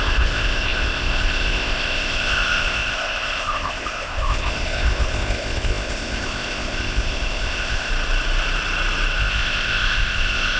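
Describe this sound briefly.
Go-kart engine running hard on a lap, heard on board.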